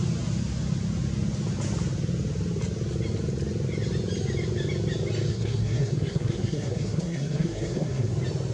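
A motor engine running steadily, a low rumble that does not change, with a few faint high chirps between about three and a half and five and a half seconds in.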